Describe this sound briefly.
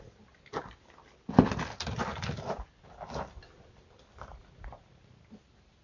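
Footsteps crunching on loose rocky gravel.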